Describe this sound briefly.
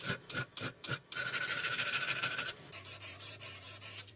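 Hand metalworking on a steel saw-frame bar held in a bench vise: scattered clicks and knocks of steel against the vise.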